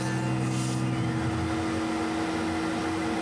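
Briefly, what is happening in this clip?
CNC milling machine running.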